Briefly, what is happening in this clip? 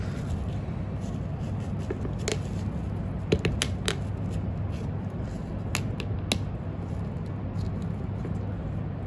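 Kitchen knife filleting a saddle of hare on a plastic cutting board: quiet cutting and scraping along the bone.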